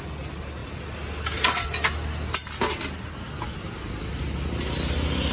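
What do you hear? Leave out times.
Steel ladle clinking against stainless-steel serving pots and lids as rice and curry are dished out, a few sharp clinks now and then.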